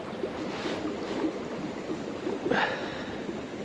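River water running steadily through a shallow run, with a short louder rush of noise about three seconds in.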